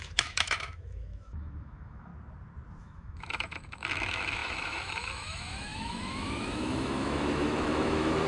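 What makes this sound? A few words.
combat robot weapon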